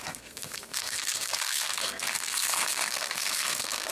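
Foil wrapper of a Topps Fire baseball card pack crinkling and crackling as it is pulled from the box and torn open by hand.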